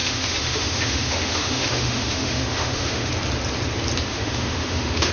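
Fennel seeds and curry leaves frying in hot groundnut oil in a kadai: a steady sizzle with scattered small crackles, and one sharper crackle near the end.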